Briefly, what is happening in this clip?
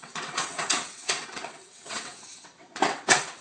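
Small plastic toys clattering against a metal tin box as they are packed into it by hand: a long run of irregular knocks and clinks.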